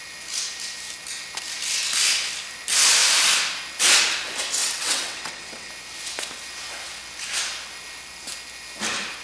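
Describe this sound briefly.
Footsteps scuffing on a concrete floor, with rustling from clothing and a hand-held camera. There are a few short hissing swishes.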